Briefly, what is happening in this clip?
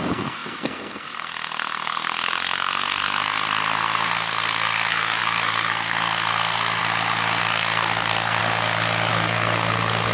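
Farm tractor engine running steadily as the tractor drives across a tilled field.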